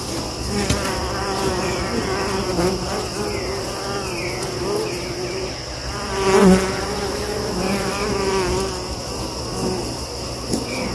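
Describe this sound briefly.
Honeybees buzzing faintly around the hive, the buzz wavering in pitch as they fly.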